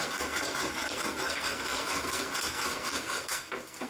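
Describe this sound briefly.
Brace and auger bit boring into a pine beam, the bit crunching and scraping through the wood in rapid strokes.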